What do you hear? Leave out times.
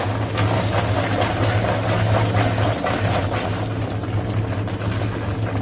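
Thick milk-cake mixture of milk, sugar and ghee bubbling and sizzling in a steel kadhai as it is stirred with a spatula, with fine crackling pops over a steady low hum. The mixture is at its final stage, thickened and sputtering.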